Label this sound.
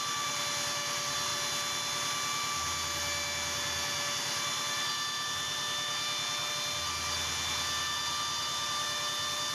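CNC router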